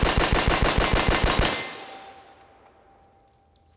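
Rapid semi-automatic fire from a BCM AR-15 rifle with a hammer comp muzzle brake, evenly spaced shots about six a second. The string stops a little under two seconds in, and the reports echo away.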